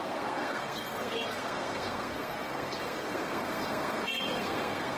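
City street ambience: a steady hum of traffic and people, broken by a few short, high-pitched chirps, the loudest just over four seconds in.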